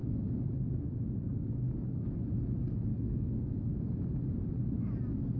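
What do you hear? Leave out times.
Steady rumble of a jet airliner's cabin in flight, engine and airflow noise with a constant low hum.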